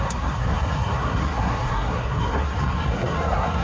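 Steady roar of a propane-fired glass furnace's burner and blower.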